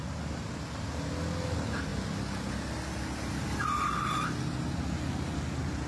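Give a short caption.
A car engine running at low revs, a steady low rumble.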